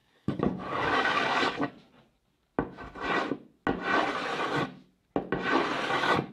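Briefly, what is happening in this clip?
Hand plane cutting across a white oak tabletop through its old finish.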